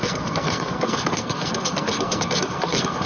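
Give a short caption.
Goodman stationary gas engine running steadily, with a rapid, even clicking throughout.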